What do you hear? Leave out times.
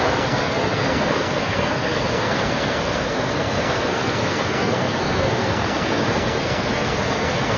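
A swollen river in flood, its fast, churning current rushing steadily.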